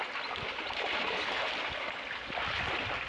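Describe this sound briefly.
Light sloshing and splashing of blue wildebeest wading and drinking in a shallow muddy waterhole.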